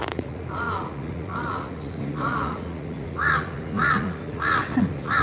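A crow cawing over and over, about eight caws, each rising and falling in pitch, coming faster and louder in the second half. A steady low hum runs underneath.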